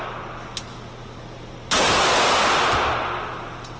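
A 9mm Glock 17 pistol shot in an indoor range about two seconds in: a sudden blast whose sound stays level for about a second and then fades slowly as it echoes off the range walls. The start carries the dying tail of the shot before, and a faint click comes just before the one-second mark.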